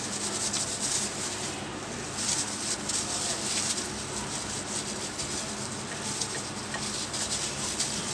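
Hands rubbing a thick, wet spice marinade into raw chicken leg pieces: soft, wet rubbing with faint scattered small ticks.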